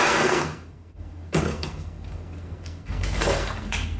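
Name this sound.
blender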